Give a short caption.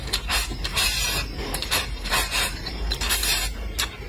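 Close-up eating sounds: chewing with wet mouth clicks and smacks, and wooden chopsticks clicking and scraping against a ceramic plate as rice is pushed from the plate's edge into the mouth.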